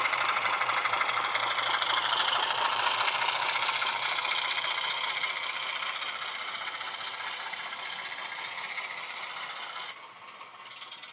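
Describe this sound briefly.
Model Class 25 diesel locomotive's DCC sound decoder playing a Sulzer diesel engine sound through two small EM1 speaker drivers while the model runs, mixed with the rattle of its wheels on the track. The sound grows louder as the train comes near and fades as it moves away.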